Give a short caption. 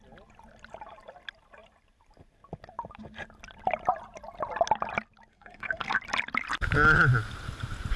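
Muffled river water heard through a submerged action camera: near quiet with scattered small clicks and faint gurgling.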